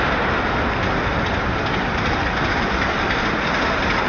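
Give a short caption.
Ambient noise of a large railway station concourse: a steady, echoing hiss of background activity over a low rumble.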